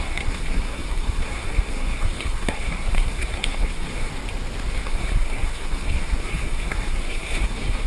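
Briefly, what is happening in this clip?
Mountain bike riding over dirt singletrack, heard from a helmet-mounted GoPro HD.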